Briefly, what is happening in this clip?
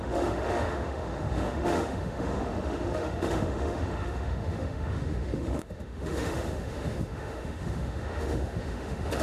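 Electric train running at speed, heard from inside the carriage: a steady low rumble with scattered clacks of the wheels on the track.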